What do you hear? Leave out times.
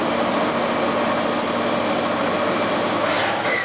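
Kitamura Mycenter 2 CNC vertical machining center running with a steady mechanical whir and several held whining tones.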